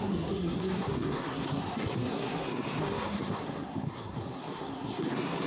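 Small waves washing up onto a sandy beach, mixed with wind buffeting the microphone. The sound eases a little about four seconds in and builds again near the end.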